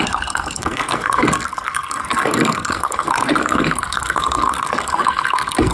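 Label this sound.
coffee maker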